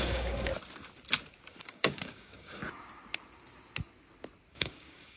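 Dry twigs and kindling snapping and crackling as a small campfire is lit and fed: about six sharp, separate snaps spread over several seconds, with leaf-litter rustling near the start.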